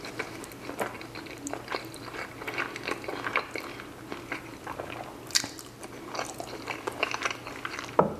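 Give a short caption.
Close-miked chewing and wet mouth sounds of a man eating creamy fettuccine alfredo, with many small smacks and clicks and a few brief low hums.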